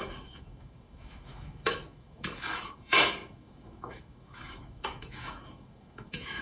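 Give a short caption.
A utensil scraping and knocking against a stainless steel mixing bowl as thick batter is worked out into a bread pan.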